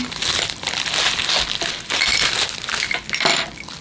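Plastic bubble-wrap packaging crinkling and rustling as photo prints and a metal frame are handled, with a sharp crackle about three and a half seconds in.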